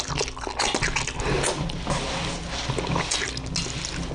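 Close-miked eating of ramen noodles: slurping and wet chewing, a rapid run of sharp clicks and smacks.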